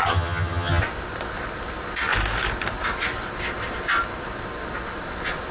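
Scattered sharp clicks and taps of tools and parts being handled on a vintage tube radio's metal chassis, about a dozen at uneven spacing, over a steady faint hiss.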